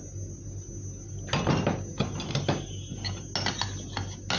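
Metal spoon stirring a liquid marinade in a ceramic bowl, clinking against the sides. The clinks start about one and a half seconds in and come irregularly, a few a second.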